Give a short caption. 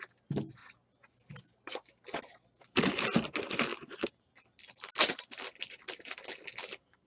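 Clear plastic wrap on a trading card box being torn open and crinkled off, with light taps and clicks of handling first.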